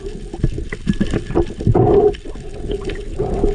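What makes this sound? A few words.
water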